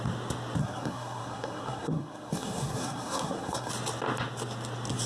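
A stack of Yu-Gi-Oh trading cards being handled and leafed through: cards slide and flick against each other in a string of short clicks and rustles, with a louder cluster of snaps about four seconds in. A steady low hum runs underneath.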